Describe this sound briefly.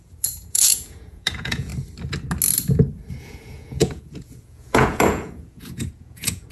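Ratchet wrench clicking in short strokes as it slowly turns a bolt-and-socket puller, drawing the pump non-return valve body out of a Laycock de Normanville D-type overdrive housing.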